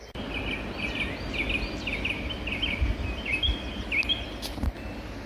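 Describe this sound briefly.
Songbirds chirping in short repeated phrases over steady outdoor background noise.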